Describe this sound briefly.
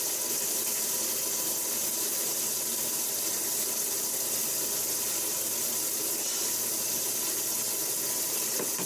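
Kitchen tap running steadily into the sink, a constant hiss of water, with a few sharp clicks scattered through it.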